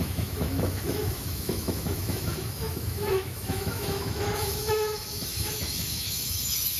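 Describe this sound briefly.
Loaded grain hopper cars of a freight train rolling past: a steady rumble of wheels on the rails, with clicking and short, scattered squeals from the wheels.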